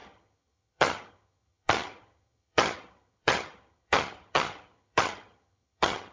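Nine sharp bangs at uneven intervals, each dying away within about half a second, coming closer together about halfway through.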